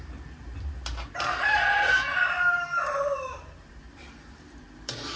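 A rooster crowing once, one call of about two seconds that drops in pitch at the end. Soft knocks come just before it and again near the end.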